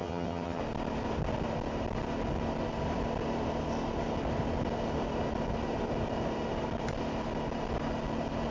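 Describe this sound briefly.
Suzuki DL650 V-Strom's V-twin engine running at a steady cruise, heard from the bike with wind rush.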